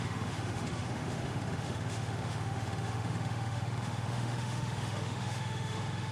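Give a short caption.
A road vehicle's engine running steadily with a low hum under traffic and road noise while riding along a street.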